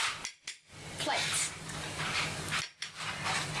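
A spoon knocking and scraping against an enamel pot and china plates as mashed potato is served out, with a few sharp clinks over a steady low hum.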